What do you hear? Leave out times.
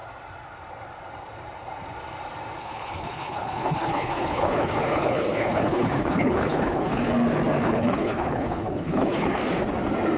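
LNER A4 Pacific steam locomotive 60007 Sir Nigel Gresley approaching along the track and growing steadily louder until it rolls directly overhead.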